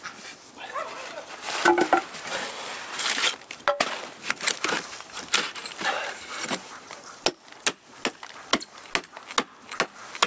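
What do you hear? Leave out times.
A wooden baton knocking on the back of an axe head to drive it through a birch log and split it. A few single knocks come first.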